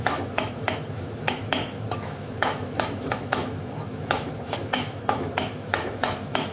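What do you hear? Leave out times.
Metal spoon clinking and scraping against a steel kadhai while boiled potatoes are broken up and stirred into a tomato mixture.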